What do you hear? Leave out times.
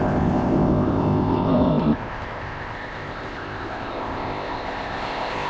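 Street noise dominated by a touring coach's engine as the coach drives through a roundabout.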